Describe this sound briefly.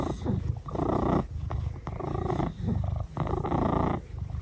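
Maine coon cat purring softly close up, a low rumble that swells and eases with each breath as its chin is scratched.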